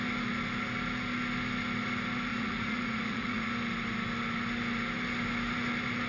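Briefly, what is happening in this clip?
Snowmobile engine running steadily at cruising speed, its drone holding an even pitch and level throughout.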